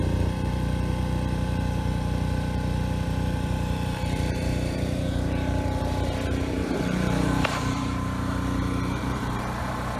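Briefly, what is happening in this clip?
Predator 3200-watt portable generator's engine running steadily under a load of electric space heaters. Its pitch shifts a few times as the load changes.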